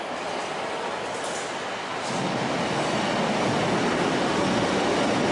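A diesel multiple unit train pulling slowly into the platform, its engine and wheel noise steady at first and growing louder from about two seconds in, under the station's arched roof.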